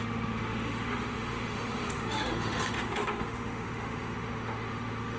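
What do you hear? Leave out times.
JCB backhoe loader's diesel engine running steadily as the backhoe digs and dumps soil, with occasional sharp clanks and knocks from the bucket and boom.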